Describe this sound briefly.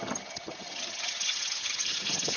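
A utensil clicking and scraping in a metal pot as carrots are mashed.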